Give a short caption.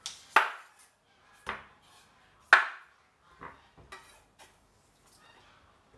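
Knife cutting food on a cutting board: single knocks at irregular intervals, with a few louder chops late on.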